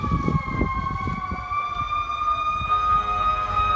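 Emergency vehicle siren sounding one steady high tone that sags a little in pitch about a second in and climbs back. A low engine rumble joins in near the end.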